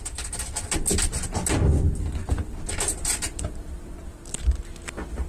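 A small animal scratching and scrabbling about inside a top-loading washing machine: a quick, irregular run of scratches and taps for about four seconds, then only a few now and then.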